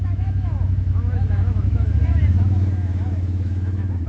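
Quad bike (ATV) engine running, its note stepping up a little past halfway as the machine pulls away, with voices talking over it.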